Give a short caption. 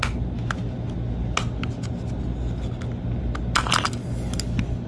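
Sharp plastic clicks and taps, spaced irregularly, from a wireless mouse's battery cover being removed and an AA battery being handled in its compartment, over a faint steady low hum.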